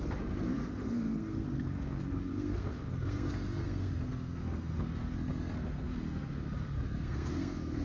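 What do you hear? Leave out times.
A Husqvarna FE350's single-cylinder four-stroke engine, uncorked with a Power Bundle kit, running under load with its pitch rising and falling again and again as the throttle is opened and closed. Wind noise rushes over the GoPro microphone throughout.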